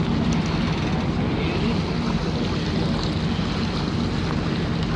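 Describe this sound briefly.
A boat's engine running steadily, with wind buffeting the microphone and water washing past the hull.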